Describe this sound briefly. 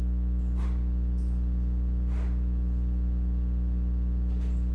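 Steady low electrical hum with a stack of overtones, unchanging throughout, with a few faint scattered clicks over it.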